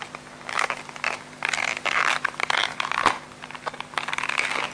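Sealed packaging on a small product box crinkling and crackling as fingers pick and tear at it to open it, with irregular small clicks and one sharper click about three seconds in.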